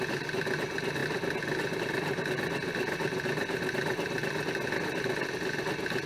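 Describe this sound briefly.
Drill press motor and spindle running steadily, an even mechanical hum with several constant tones that hold their pitch throughout.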